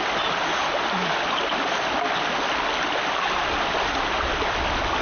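Shallow stream running over rocks: a steady, even wash of water, with one small sharp knock about one and a half seconds in.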